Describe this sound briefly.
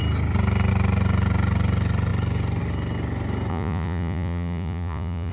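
Compact skid steer loader's small engine running steadily, its revs rising and falling as the machine works.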